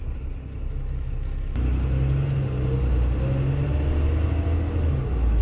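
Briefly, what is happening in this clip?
Dennis Trident 2 double-decker bus driving, heard from the upper deck.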